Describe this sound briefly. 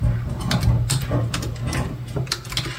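Typing on a computer keyboard.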